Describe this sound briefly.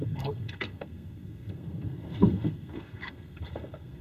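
Sea water lapping against a small boat's hull with a steady low rumble, and a few short knocks.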